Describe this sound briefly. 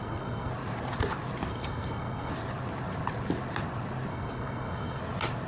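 Handling noise of a Ztotop iPad Pro case being picked up and turned over by hand: about six light, sharp taps and clicks.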